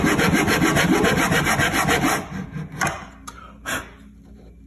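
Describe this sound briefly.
Fret saw cutting fret slots across a ukulele fretboard held in a slotting jig.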